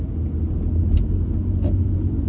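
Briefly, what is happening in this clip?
Car engine and road noise heard inside the cabin.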